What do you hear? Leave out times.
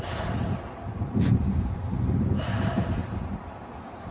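A person blowing up a balloon by mouth.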